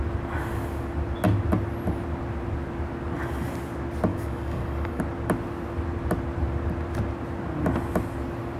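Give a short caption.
Pen working on sketch-pad paper.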